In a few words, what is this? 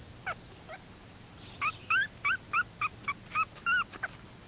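puppy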